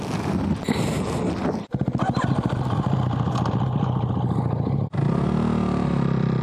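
Motorcycle engines running as the bikes pull away and ride on, with a rapid pulsing engine beat. The sound changes abruptly twice and settles into a steady engine note in the last couple of seconds.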